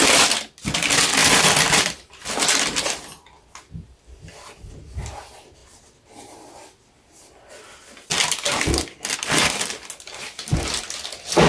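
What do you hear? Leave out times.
Crumpled printed wrapping paper crinkling and rustling as a pair of suede Chelsea boots is unwrapped and lifted out of a cardboard shoebox. It comes in two long spells, with sharp clicks.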